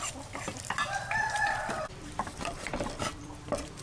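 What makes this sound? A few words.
rooster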